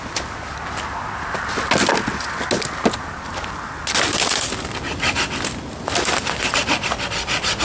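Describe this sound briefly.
A Bahco Laplander folding saw cutting through green branches in several bursts of quick, even strokes. Sharp cracks of wood snapping fall in the pauses between cuts.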